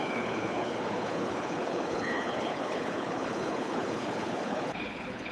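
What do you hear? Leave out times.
JR Central 313 series electric train pulling into a station platform: a steady rush of running noise with a few brief high wheel squeals.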